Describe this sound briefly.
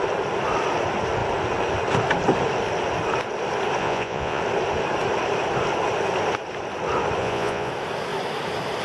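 Steady rush of whitewater river rapids.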